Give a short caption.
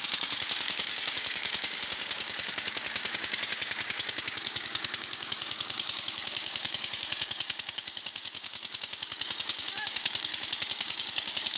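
Petter-type single-cylinder diesel engine running steadily while it drives a tubewell's centrifugal water pump, its exhaust a fast, even train of sharp beats.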